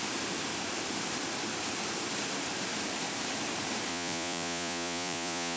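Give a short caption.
Waterfall: a steady, loud rush of water pouring down a rock face into a plunge pool, unbroken and even throughout.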